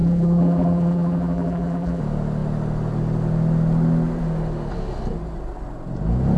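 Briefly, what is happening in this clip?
BMW M2 Competition's twin-turbo straight-six running through a Remus race rear-section exhaust, a low steady drone at light throttle.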